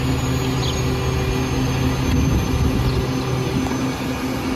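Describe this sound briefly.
Diesel engine of a Pak-Mor rear loader garbage truck running steadily, with several sharp knocks and clatters as wooden boards and demolition debris are thrown into the rear hopper.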